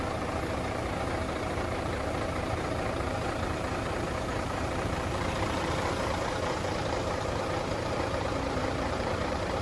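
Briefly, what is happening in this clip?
Truck-mounted concrete pump's diesel engine running steadily at idle while the crew waits to pour.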